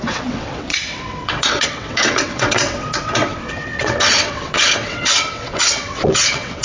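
Wrench ratcheting on a nut at the muffler's flange joint, sharp metal clicks as the nut is run on. The clicks are irregular at first, then settle into a steady rhythm of about two strokes a second from around four seconds in.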